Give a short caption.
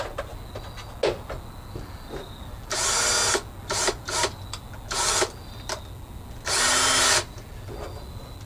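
Cordless drill driving screws up into a wooden perch.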